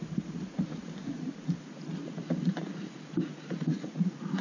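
Hands handling red insulated cable and pushing its stripped end into a breaker's top terminal in a plastic switchboard: a string of small, irregular clicks and taps, with a sharper tap about three and a half seconds in and another near the end.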